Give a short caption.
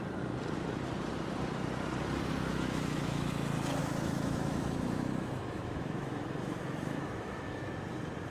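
Motorbike riding along a city street.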